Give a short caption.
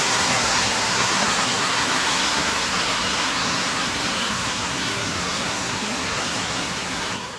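Steady rushing and splashing of a small mountain-stream waterfall pouring over rocks into a pool.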